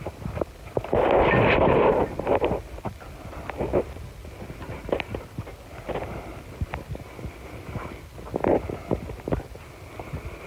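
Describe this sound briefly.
Footsteps crunching irregularly through dry leaves, twigs and mud.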